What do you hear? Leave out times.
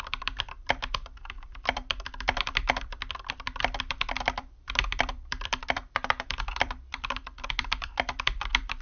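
Dense, irregular clicking and tapping, like fast typing on a keyboard, over a faint steady hum.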